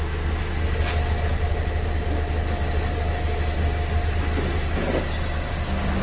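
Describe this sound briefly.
Audi S3 8V's 2.0 TFSI four-cylinder engine idling steadily while the DSG gearbox oil warms up toward its level-check temperature, with a few light clicks.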